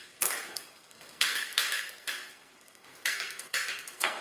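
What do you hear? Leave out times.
Bicycle drivetrain running as the rear wheel is spun.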